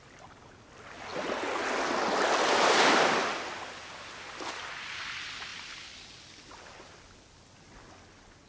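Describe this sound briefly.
Ocean surf.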